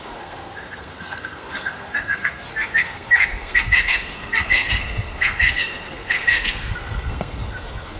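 African wild dogs twittering in a greeting: rapid, high-pitched, bird-like chirps in quick clusters, building from about a second in and busiest in the middle.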